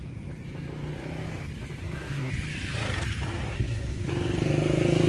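A motorcycle engine running, getting louder near the end as it comes closer.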